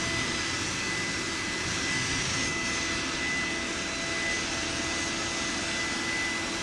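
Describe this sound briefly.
HVLP paint sprayer spraying primer onto cabinet doors: a steady hiss of air and paint from the gravity-feed spray gun over a constant whine.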